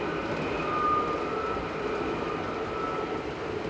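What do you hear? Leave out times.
Narrow-gauge diesel railcar under way, heard inside the driver's cab: steady engine and running noise of the wheels on the track.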